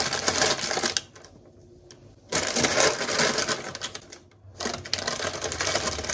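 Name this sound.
paper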